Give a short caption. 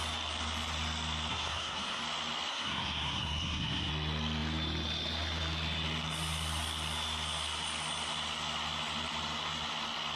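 Porter-Cable electric dual-action (DA) sander with an 80-grit disc running and sanding the painted sheet-metal edges of a pickup bed. It gives a steady motor hum with a high whine above it.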